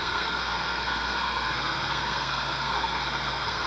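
Steady, even hiss with a low hum underneath, unchanging throughout: the background noise of an old, worn film soundtrack.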